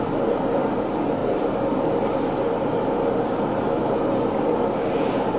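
Steady low background hum and noise with no distinct events.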